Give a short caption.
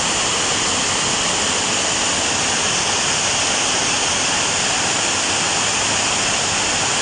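Steady, even hiss of background noise with no distinct events, brightest in the high treble; no cat calls stand out.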